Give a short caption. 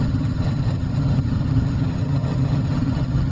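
Honda CBR motorcycle engine idling steadily at a standstill.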